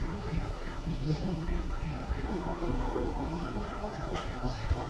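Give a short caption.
Prusa i3 RepRap 3D printer's stepper motors whining in short, quickly changing pitches as the print head and bed move through a print, over a steady low hum.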